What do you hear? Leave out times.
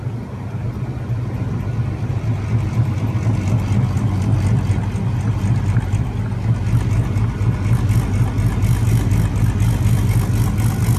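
Homemade magnet-driven flywheel machine running, its spinning flywheel, shaft and coupled 24 V scooter motor giving a steady hum.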